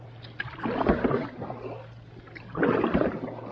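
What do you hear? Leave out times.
Canoe paddle strokes.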